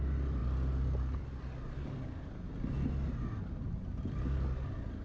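Motorcycle engine under load, surging three times as it is throttled through deep mud with the clutch slipped hard, hard enough that the clutch smells of burning.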